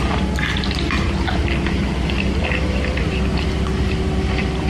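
Close-miked wet chewing and mouth sounds of a man eating pot roast and cabbage, with small, scattered moist clicks and smacks.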